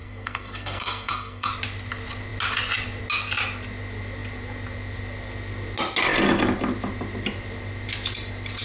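A metal spoon and fork clink and scrape against glass mixing bowls while yogurt is scraped into beaten eggs: a series of short, sharp clinks, with a louder clatter about six seconds in.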